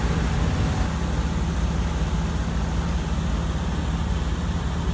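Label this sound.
machine hum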